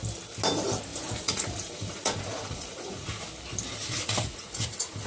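Kachoris deep-frying in hot oil in a steel kadai, a low steady sizzle, broken by a few sharp clinks of the metal slotted ladle against the kadai and the steel container. The loudest clink comes a little under a second in.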